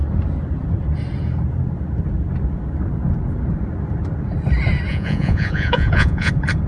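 Steady low road and engine rumble inside a moving car's cabin. A short spell of irregular clicks and rustling starts about four and a half seconds in.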